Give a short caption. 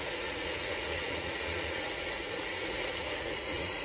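Steady, even hiss inside a car.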